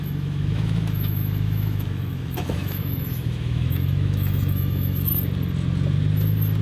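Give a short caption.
Toyota 4Runner's V6 engine running at low revs while the truck crawls over trail rocks, its low note rising and falling with the throttle.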